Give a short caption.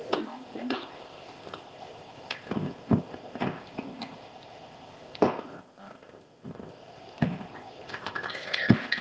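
Wooden spatula stirring a chicken and vegetable filling in a pan, scraping and knocking against the pan at an irregular pace.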